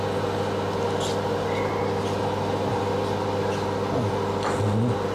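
Samsung MG30T5018 grill microwave oven running in its grill-fry combination mode: a steady electrical hum with its fan, and a couple of faint ticks about one and a half and four and a half seconds in.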